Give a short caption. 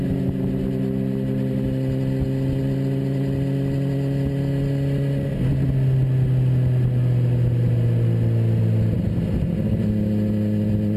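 BMW S1000RR inline-four sport-bike engine at speed on track, its pitch climbing through the revs and dropping back at gear changes several times, over steady wind rush.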